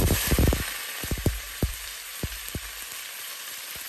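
Sliced potatoes, onions, tomatoes and dried chillies are tipped into hot oil in an enamel pot. Sizzling breaks out with a clatter of pieces landing in the first second. A steady frying hiss follows, with a few single knocks.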